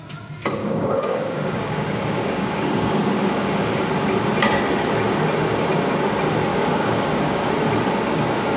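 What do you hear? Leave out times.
Voest Alpine DA250 centre lathe running, its geared headstock and spindle giving a steady mechanical whir.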